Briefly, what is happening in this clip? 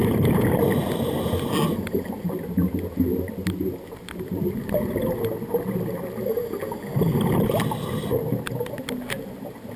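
Underwater scuba regulator breathing.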